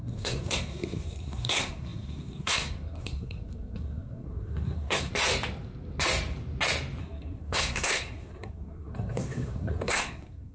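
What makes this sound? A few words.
tape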